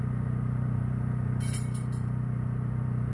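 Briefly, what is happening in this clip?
An engine running steadily, a constant low hum with an even pitch.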